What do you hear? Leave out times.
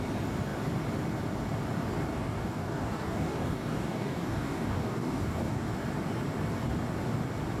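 Steady cabin roar inside a Boeing 767-200ER on descent for landing: engine and airflow noise heard from a seat over the wing.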